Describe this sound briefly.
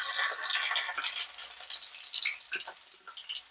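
Crushed shallot, garlic and dried red chilli masala frying in hot oil.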